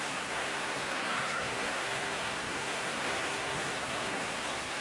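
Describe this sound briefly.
Heavy rain and gusting wind of a thunderstorm, a loud, steady rush of noise.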